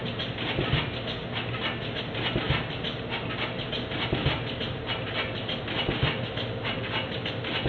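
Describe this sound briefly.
Automated pouch-converting machinery running: a dense, irregular clatter of small clicks and ticks over a faint steady hum.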